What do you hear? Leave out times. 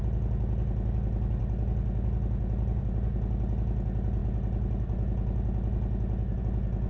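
Harley-Davidson Milwaukee-Eight 117 V-twin idling steadily through freshly fitted TAB Performance 2.25-inch louvered slip-on mufflers with medium baffles.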